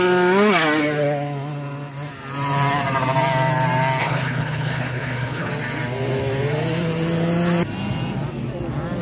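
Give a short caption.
Small 50cc racing motorcycle engines running at high revs. The pitch rises and falls as the bikes pass and change gear.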